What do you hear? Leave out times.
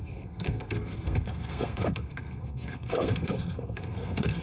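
Scattered plastic clicks and taps from fuses and relays being handled and pressed in a truck's fuse-and-relay panel, about a dozen short knocks.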